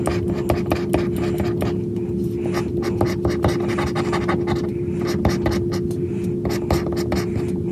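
Pink plastic scratcher tool scraping the coating off a paper scratch-off lottery ticket in many short, quick strokes, with a steady hum underneath.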